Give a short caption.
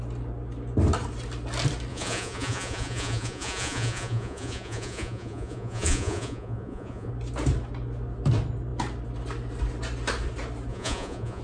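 Kitchen clatter while mixing cookie ingredients: a spoon stirring and scraping in a plastic bowl, with scattered knocks of dishes and utensils.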